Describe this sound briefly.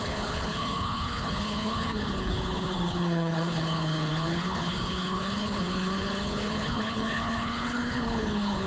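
TM KZ-R1 125cc two-stroke shifter kart engine at race speed, heard onboard.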